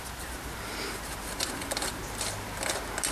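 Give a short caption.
A 5 mm hex key working the mounting bolt of a Promax V-brake arm.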